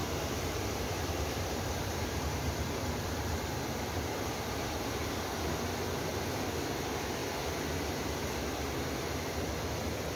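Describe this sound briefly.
Several lit high-pressure LPG stove burners burning with a steady rushing noise.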